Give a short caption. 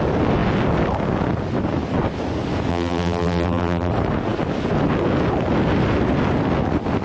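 Loud, steady rush of freefall wind buffeting a skydiver's camera microphone.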